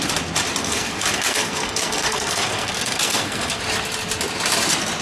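Metal shopping cart rattling as it rolls across a smooth concrete floor, an irregular stream of clicks and clatters.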